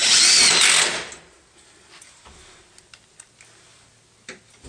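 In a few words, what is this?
cordless drill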